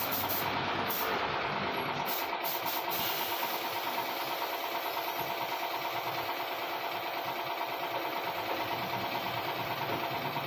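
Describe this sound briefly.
Air compressor running steadily, with the air hiss of a spray gun laying clear coat on a car panel.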